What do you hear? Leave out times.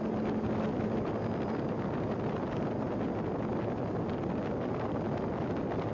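Hexacopter's electric motors and propellers humming, heard from the onboard camera, over a rushing noise.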